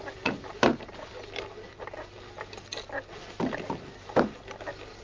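Light wooden clicks and knocks at irregular intervals, four of them louder than the rest, from a traditional handloom being worked by hand, over a faint steady hum.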